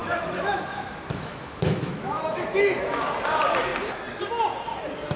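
Footballers shouting to each other across the pitch, with the sharp thud of a football being kicked about one and a half seconds in.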